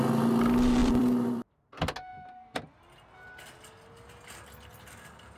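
A loud, steady droning tone cuts off abruptly about one and a half seconds in. Then come a click, a short beep and another click, and a car's power liftgate motor hums faintly, rising slightly in pitch as the hatch opens.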